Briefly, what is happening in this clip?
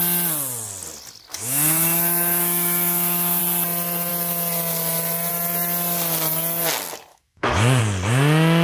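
Craftsman corded electric string trimmer running with a steady whine.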